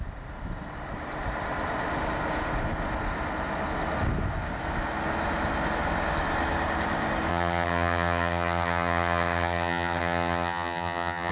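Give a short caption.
Diesel heavy trucks, a Scania 3-series and a Volvo FH, running and driving slowly past across a terminal yard, with a steady engine hum and drivetrain noise.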